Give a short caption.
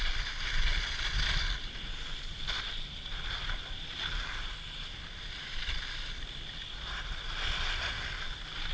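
Wind buffeting an action camera's microphone during a downhill ski run, a low rumble that swells and eases, with the hiss of skis sliding and scraping over packed snow.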